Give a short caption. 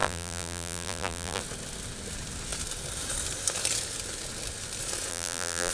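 Food sizzling and frying on the hotplate of a portable gas BBQ, with a steady hiss broken by scattered pops and crackles.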